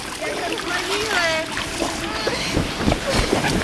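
Children splashing in a small inflatable pool, with high children's voices calling out and a few sharp knocks.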